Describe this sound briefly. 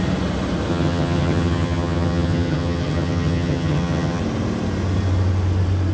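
Sany concrete mixer truck's diesel engine running as the truck drives off, its engine note shifting lower and higher a few times along the way.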